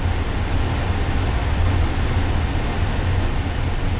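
Steady background room noise: an even low hum with hiss, unchanging, with no distinct events.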